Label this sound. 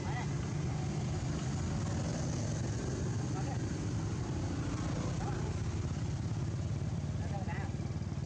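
vehicle engine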